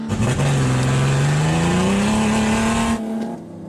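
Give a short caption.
Two modified off-road trucks, a 1991 Ford Explorer and a 1991 Jeep Cherokee XJ, racing flat out down a dirt drag strip. Their engines run at high revs, dropping in pitch and climbing back up again several times as they shift through the gears, with sudden jumps in loudness.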